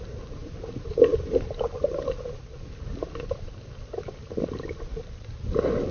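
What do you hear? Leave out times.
Muffled underwater water noise heard through a submerged camera's microphone: low gurgles and scattered faint knocks of moving water.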